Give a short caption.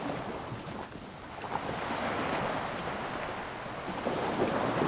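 Rushing water of the River Wye rapids, a steady noisy rush with wind buffeting the microphone in several louder swells.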